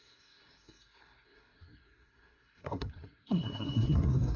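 A brief clatter about three seconds in, then an engine suddenly starts and runs steadily and loudly, with a low, evenly pulsing note.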